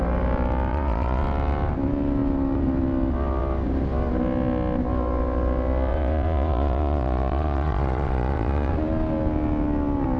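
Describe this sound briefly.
Kawasaki Ninja 400's parallel-twin engine ridden hard, its revs climbing and falling again and again as the rider accelerates, shifts and rolls off through the bends, with steady wind noise underneath.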